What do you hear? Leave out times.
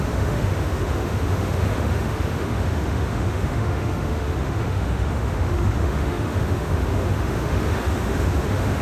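Ocean surf: a continuous wash of breaking waves.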